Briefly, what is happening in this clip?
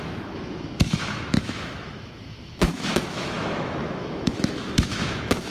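A fireworks display going off.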